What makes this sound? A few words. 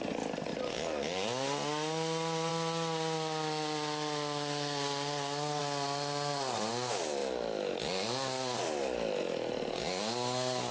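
chainsaw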